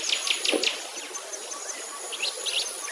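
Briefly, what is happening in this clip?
Outdoor ambience of birds calling.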